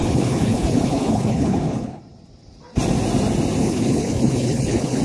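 Hot air balloon's propane burner firing in two loud, steady blasts. The first cuts off about one and a half seconds in, and after a short break the second starts abruptly and keeps going.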